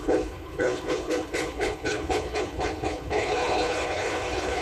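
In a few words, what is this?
train horn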